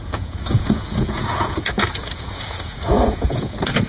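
Folding grapnel anchor and its chain being handled at a boat's gunwale and lowered over the side, with low knocks and two sharp clinks about two seconds apart.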